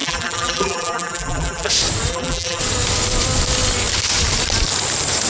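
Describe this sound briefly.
Close handling of a knife, its leather belt sheath and a cloth pouch: a few sharp clicks and rustles.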